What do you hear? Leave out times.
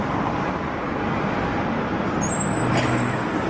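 City street traffic: steady road noise from passing cars.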